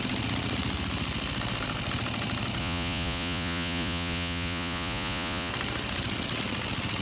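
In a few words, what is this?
impact wrench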